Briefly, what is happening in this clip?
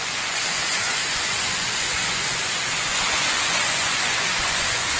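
Steady hiss of small sea waves washing over the stones of a boulder beach.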